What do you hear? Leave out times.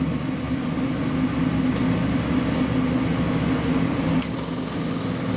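441-cubic-inch LS7-type V8 crate engine running on an engine dyno.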